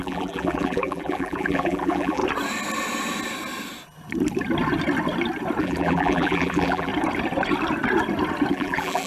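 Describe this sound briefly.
Scuba diver breathing through a regulator underwater.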